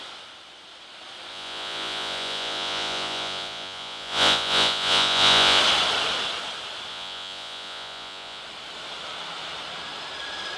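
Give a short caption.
Heavy rain pouring down on a city street with traffic passing, a steady hiss.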